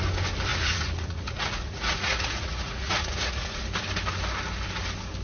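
Shopping bag rustling and crinkling in irregular bursts as someone rummages through it, over a steady low hum.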